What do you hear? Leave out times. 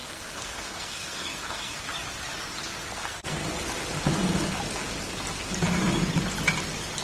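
Steady rain, a soft even hiss.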